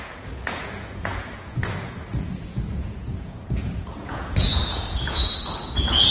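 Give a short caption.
Table tennis rally.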